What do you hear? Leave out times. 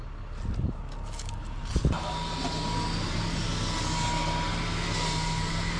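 Vehicle sounds.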